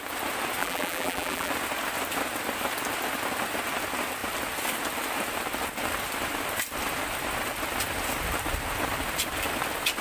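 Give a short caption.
Heavy tropical rain falling steadily, with many sharp drip ticks scattered through it.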